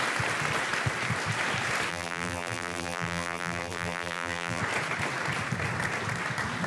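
A banquet audience of about 150 people applauding steadily, a dense, even clapping.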